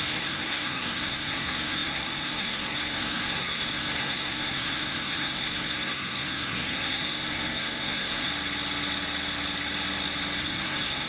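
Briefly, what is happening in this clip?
P-51D Mustang's Packard Merlin V-12 engine running steadily in flight, heard from inside the cockpit with propeller and airflow noise mixed in.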